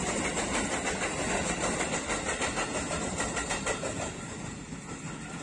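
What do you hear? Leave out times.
KRL commuter electric multiple unit passing at close range, its wheels clattering over the rails in a rapid, even rhythm.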